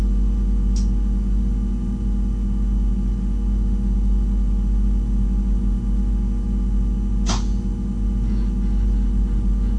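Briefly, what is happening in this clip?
VIRM double-deck electric train humming steadily at standstill, with a few sharp clicks now and then.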